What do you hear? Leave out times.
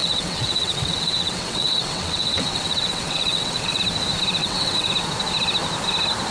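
Insects calling: a steady, fast high trill.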